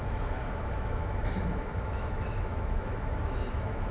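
Steady low rumble of room noise with a faint constant hum.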